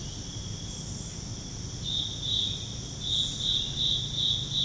Tunnel, Ballwin, Missouri, USA - Koridorius
Recording from within a low 90 year old tunnel that passes under train tracks. A cricket marks time like the ticking of a clock. Biophonic and anthrophonic sounds captured internal and external to the corridor. Internal: cricket, footsteps. External: birds, katydids, airplane, voices.
27 September, ~10:00